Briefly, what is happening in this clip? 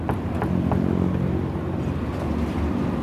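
Cleaver chopping fried beef on a wooden cutting board.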